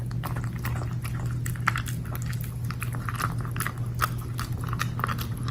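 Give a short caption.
A dog eating from a hand-held stainless steel bowl: a steady run of small chewing and biting clicks, over a low steady hum.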